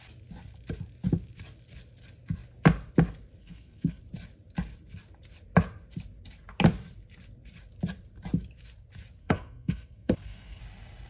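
Wooden spatula chopping at raw minced beef in a frying pan to break it up: irregular sharp knocks on the pan, roughly two a second, stopping near the end.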